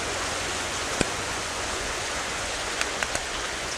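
Steady noise of rain and of the flooded river rushing beneath the bridge, with one sharp knock about half a second in.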